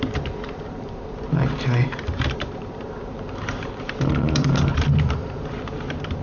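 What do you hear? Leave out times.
Typing on a computer keyboard: irregular runs of key clicks with short pauses, as commands are typed at a terminal. A few brief low hums or murmurs from a person's voice come in between the runs.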